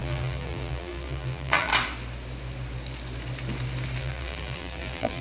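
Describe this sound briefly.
Scrambled egg mixture sizzling in hot oil in a non-stick kadai while a wooden spatula stirs and taps it against the pan, with a low steady hum underneath.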